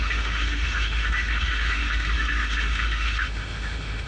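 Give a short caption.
A dove frying in shallow oil in a large metal disc pan over a wood fire: a steady sizzle.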